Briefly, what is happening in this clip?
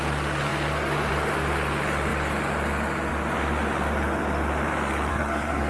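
Diesel engines of two Mahindra Arjun 555 tractors running under heavy load as they pull one mouldboard plough in tandem for deep ploughing.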